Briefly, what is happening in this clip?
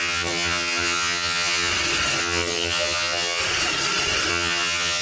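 Whole spices (bay leaves, cardamom, cloves, cinnamon) sizzling steadily in hot oil in a pressure cooker.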